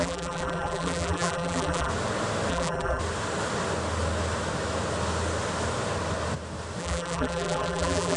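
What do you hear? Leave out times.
A ferry under way: the steady low hum of its engines under the rushing wash of the propeller wake behind the stern, with wind buffeting the microphone.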